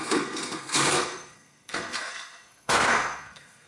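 Metal drill-bit case handled and set down on a wooden workbench: a few separate knocks and clatters about a second apart, the loudest a sharp clank about three seconds in.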